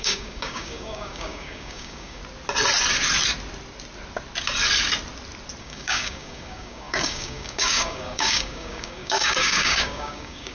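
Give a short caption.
Metal spatula tossing a wet noodle-and-seafood salad in a stainless steel mixing bowl: irregular clinks of metal on metal, with a few longer scrapes along the bowl.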